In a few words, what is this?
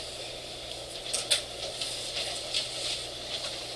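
computer mouse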